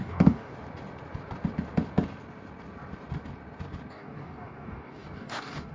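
Kitchen paper towel dabbed and pressed onto raw minced pork and beef in a stainless steel bowl, blotting the excess blood: a few soft taps and faint rustling, with a brief paper rustle about five and a half seconds in.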